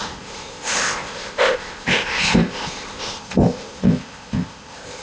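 Dog breathing sounds: a string of short sniffs, snorts and pants, about a dozen spread unevenly, the loudest about two and a half and three and a half seconds in.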